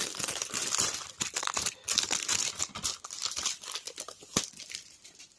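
Plastic shrink-wrap being torn and crumpled off a DVD case: dense crinkling and crackling with many small snaps, one sharp click about three-quarters of the way through, then it dies down.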